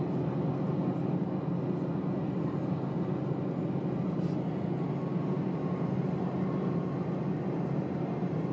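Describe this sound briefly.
Cabin sound of a 1997 Steyr SL 12 bus with a Volvo diesel engine driving at motorway speed: steady engine hum mixed with road and tyre noise.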